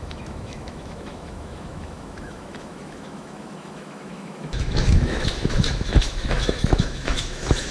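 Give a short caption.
A runner's footsteps on a paved trail with a handheld action camera jostling and rumbling as he jogs.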